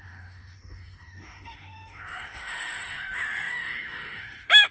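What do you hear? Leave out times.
Gamefowl roosters crowing again and again, about four long bouts with quieter gaps between.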